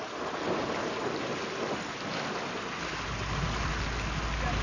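Wind buffeting the microphone over rushing water on a moving sightseeing boat. About two and a half seconds in, a steady low engine drone comes up beneath the noise.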